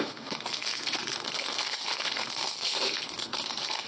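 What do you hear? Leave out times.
Foil wrapper of a Fleer Platinum basketball card pack crinkling and tearing as it is opened by hand, in irregular bursts of crackle.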